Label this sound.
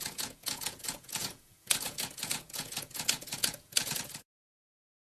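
typewriter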